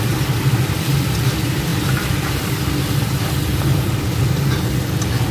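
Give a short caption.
Tomato-onion masala sizzling in hot oil in a kadhai as boiled water is added a little at a time, while a slotted spatula stirs and scrapes the pan with scattered light clicks.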